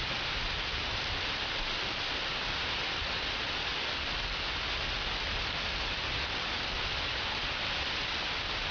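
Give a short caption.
Thunderstorm rain falling steadily, an even hiss with a few louder drop ticks.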